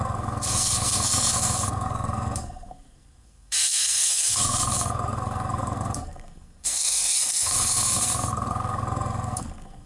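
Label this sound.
airbrush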